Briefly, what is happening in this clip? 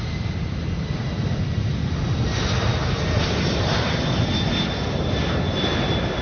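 Lockheed C-5 Galaxy's four turbofan engines at takeoff thrust.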